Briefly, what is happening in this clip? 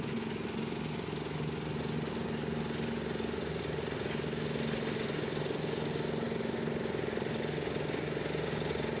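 John Deere D120 riding lawn mower running steadily as it mows grass.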